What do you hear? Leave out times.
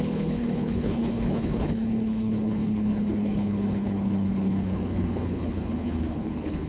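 Nissan 350Z's 3.5-litre V6 engine heard from inside the cabin while lapping, over steady tyre and road noise.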